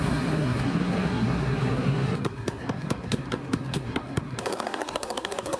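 Kitchen knife shredding the white of a Japanese long onion (negi) into fine threads on a cutting board: after a stretch of steady background noise, separate knife taps on the board about three a second begin halfway through, then speed up into a fast, even chopping run of about ten strokes a second near the end.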